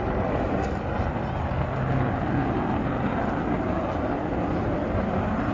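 Jet aircraft passing overhead: a loud, steady rumbling rush of engine noise that holds level throughout.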